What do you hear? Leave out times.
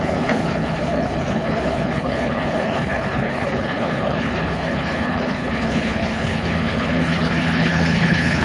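Class 43 HST diesel power cars passing, engines running with a steady drone.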